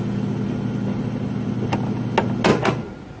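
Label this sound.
cassette player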